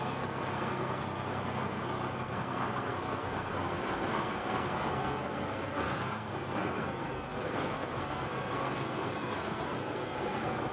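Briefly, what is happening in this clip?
Semi truck's diesel engine running at low speed, heard inside the cab as a steady drone while the truck rolls slowly.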